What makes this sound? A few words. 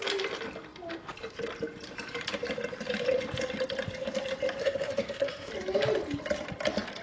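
pouring water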